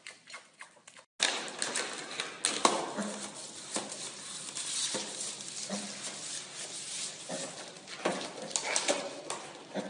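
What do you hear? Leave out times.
A mini piglet eating small cereal pieces off a ceramic plate: quiet, scattered clicks and crunches of snout and teeth against the plate.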